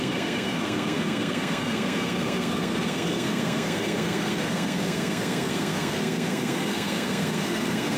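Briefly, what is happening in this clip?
An Alstom Metropolis electric metro train pulls into the platform. Its rumble grows louder as it nears.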